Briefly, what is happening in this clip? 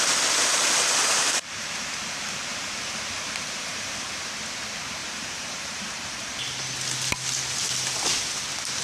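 Creek water pouring in a narrow stream off a log ledge and splashing into a rocky pool: a steady rushing splash that comes and goes across several cuts.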